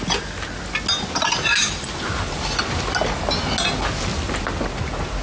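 Light, scattered clinks and taps of glassware and cutlery at a dinner table, a few small knocks at irregular intervals.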